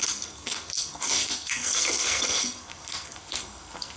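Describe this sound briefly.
Close-up crunching as a person chews crisp pickled cucumber peel, many sharp crunches in quick succession.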